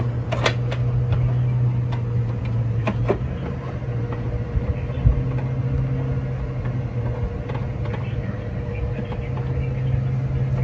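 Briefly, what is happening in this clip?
A few sharp metallic clicks and clinks of tools and bolts during work on a car's engine mount, over a steady low mechanical hum.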